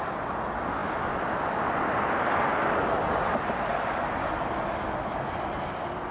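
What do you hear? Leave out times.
Road traffic passing: heavy diesel lorries and cars going by, the tyre and engine noise swelling and easing as each one passes.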